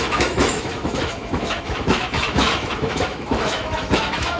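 Hiroshima Electric Railway 3950-series "Green Liner" articulated tram passing close by. Its wheels clatter over the rails in a string of irregular knocks above a steady low rumble.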